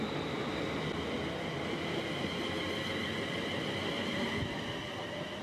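London Midland Class 350 Desiro electric multiple unit running along the platform, wheels rumbling on the rails with a steady high whine, fading near the end as it moves away.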